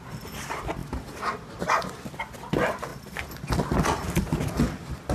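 A dog playing roughly with a cat on sofa cushions: irregular thumps and scuffles of paws and bodies on the upholstery, loudest about three and a half seconds in.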